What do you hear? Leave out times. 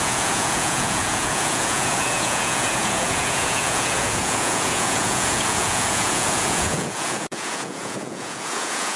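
Water gushing at high pressure from a sheared fire hydrant.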